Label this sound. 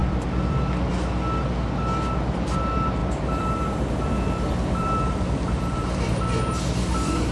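truck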